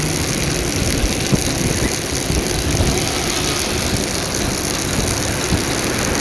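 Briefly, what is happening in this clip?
Steady wind buffeting and road rumble on the microphone of a bicycle-mounted action camera during a street ride.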